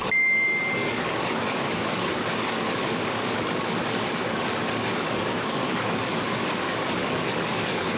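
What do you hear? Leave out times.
Heidelberg SORMZ two-colour offset printing press running steadily.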